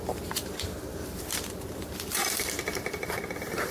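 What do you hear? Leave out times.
Plastic measuring spoons knocking and scraping against a small metal can of baking powder while it is scooped and levelled off.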